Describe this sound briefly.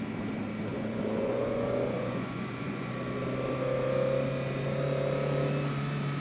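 BMW E30 320is's S14 four-cylinder engine, fitted with Schrick cams, a carbon airbox and an Evo2 muffler, running at road speed over a steady haze of road noise.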